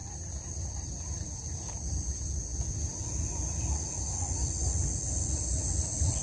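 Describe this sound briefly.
Steady high-pitched drone of insects, with a low rumble of wind on the microphone throughout.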